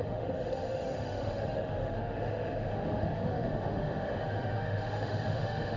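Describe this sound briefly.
Underwater scuba sounds.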